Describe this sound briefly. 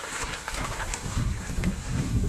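Gusty wind rumbling on the microphone over open shallow water, rising and falling, with choppy water lapping.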